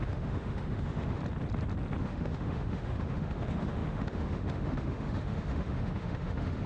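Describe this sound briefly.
Steady wind rushing over the microphone with the low rumble of tyres and road from a car travelling at highway speed, unchanging throughout.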